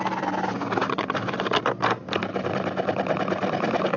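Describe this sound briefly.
Toothbrush bristles scrubbing a smartphone circuit board: rapid back-and-forth brushing strokes that come in runs with short pauses.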